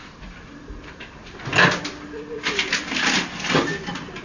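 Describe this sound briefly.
Household handling noises.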